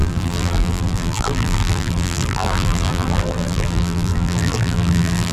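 Wind rumbling steadily on the microphone, with scattered short rustles and light knocks from grass and the net fish trap being handled.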